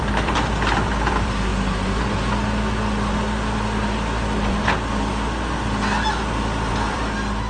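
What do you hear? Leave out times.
Bobcat loader's engine running steadily as it grades dirt.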